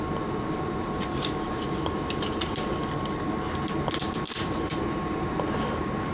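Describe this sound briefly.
Plastic clicks and snaps of a Mastermind Creations Felisaber transforming-robot figure's joints and parts being bent and folded by hand, scattered and irregular.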